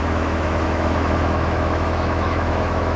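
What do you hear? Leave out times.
Tractor-driven wheat thresher running steadily under load, together with the Fiat 640 tractor's diesel engine driving it, making a constant low hum and mechanical drone as grain and chaff pour out.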